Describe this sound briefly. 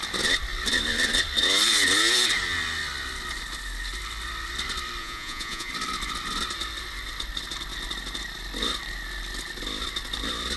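Kawasaki KX250 dirt bike engine being ridden, revving up and falling back in repeated spells, over a steady low rumble of wind on the microphone.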